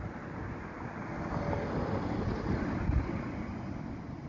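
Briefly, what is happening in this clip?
A small car passing close by on a narrow street.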